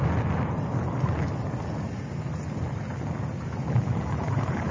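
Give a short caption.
Ford Freestyle driving along a road, heard from a camera mounted on the outside of the car: a steady rumble of wind on the microphone over tyre and engine noise.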